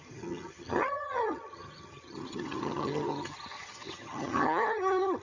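Spotted hyenas fighting and calling: loud, pitched calls that rise and then fall in pitch, three in all, the strongest about a second in and about four and a half seconds in, with a rougher, lower sound between them.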